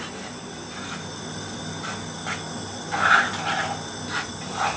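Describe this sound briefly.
Wooden spoon stirring and scraping dry flour as it toasts in a metal frying pan on a gas hob: scattered soft scrapes and taps.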